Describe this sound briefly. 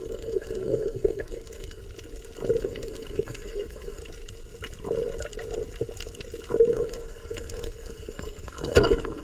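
Muffled underwater sound heard through a camera housing while swimming over a reef: a steady low rush of water with scattered sharp clicks.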